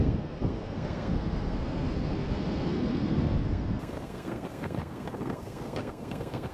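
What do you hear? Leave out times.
Whitewater rapids of the Upper Oetz at a gauge of 108 cm, rushing and churning around a kayak, with wind noise on the microphone.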